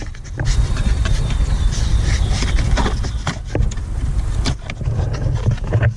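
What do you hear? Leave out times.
Scraping and rustling of a car trunk's felt side lining being pulled back by hand, with scattered clicks and knocks from hands working among the tail light's wiring.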